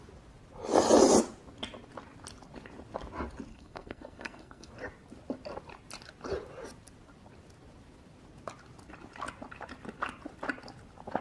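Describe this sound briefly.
Close-miked eating sounds: chewy tteokbokki rice cakes in sauce being chewed, with wet mouth clicks and smacks throughout.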